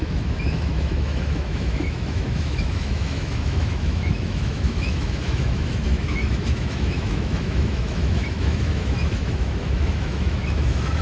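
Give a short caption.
Freight train tank cars rolling past on the rails: a steady, heavy low rumble of steel wheels on track.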